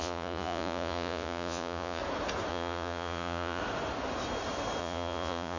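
Steady background hum of a large airport terminal hall, with indistinct distant voices and a few faint clicks.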